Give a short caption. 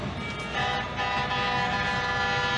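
Heavy truck's engine running steadily in the cab.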